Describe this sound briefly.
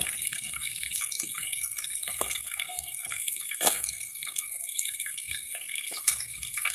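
Hot oil sizzling steadily around pieces of bluefish shallow-frying in a pot.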